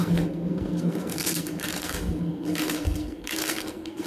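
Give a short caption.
Foam parts of a small RC jet rubbing, creaking and clicking as a vertical tail fin is pushed into its slots and the plane is handled.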